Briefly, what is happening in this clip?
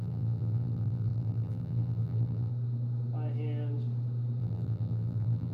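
Steady low electric-motor hum, one unchanging pitch throughout, from the belt-driven poultry-processing machine running in the barn.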